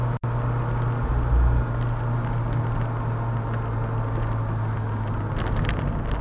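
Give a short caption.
Convertible car driving along, with a steady low engine hum and road noise heard from inside the car.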